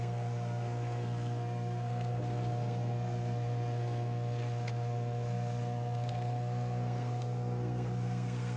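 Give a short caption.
Small boat's motor running at a steady, unchanging drone while the boat is under way, with the wash of water and wind underneath.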